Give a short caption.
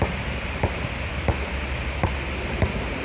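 A basketball being dribbled on a hard outdoor court.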